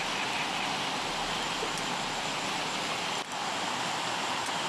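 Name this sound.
ambient noise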